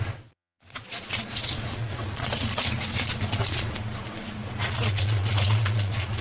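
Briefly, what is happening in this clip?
Tape being peeled off the edge of a painting on paper, a faint crackling tear over a low steady hum.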